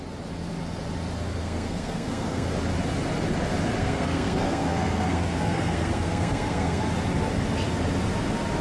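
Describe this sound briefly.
Nishitetsu 6050-series electric train pulling out of the station.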